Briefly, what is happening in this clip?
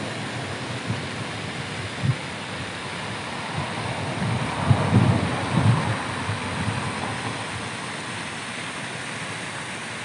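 Water rushing steadily down a stepped stone overflow weir.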